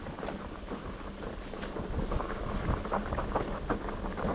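Mountain bike riding down a rough, stony trail: wind buffeting the microphone, with tyres crunching over rocks and the bike rattling in many short knocks.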